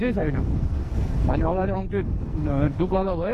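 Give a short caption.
A person talking in phrases over the steady low rumble of a motorcycle on the move.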